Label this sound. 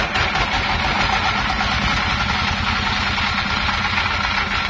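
engine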